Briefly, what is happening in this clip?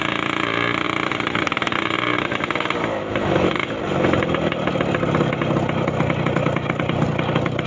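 Yamaha RX-King two-stroke single-cylinder motorcycle engine running hard under way.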